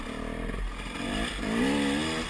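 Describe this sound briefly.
KTM dirt bike engine revving up and down as the bike is ridden along a trail.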